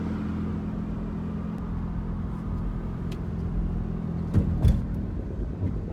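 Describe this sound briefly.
Car heard from inside the cabin while driving: a steady low engine and road drone.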